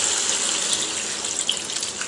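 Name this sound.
pouring water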